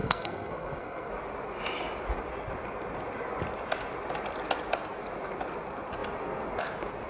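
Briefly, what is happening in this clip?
Laptop keyboard being typed on: scattered, irregular keystroke clicks over a steady room hiss.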